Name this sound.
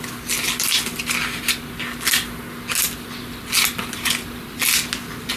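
scissors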